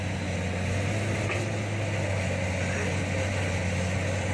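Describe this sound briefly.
Heavy diesel engine running steadily nearby, a deep even hum that swells and eases slightly, with a few faint clicks.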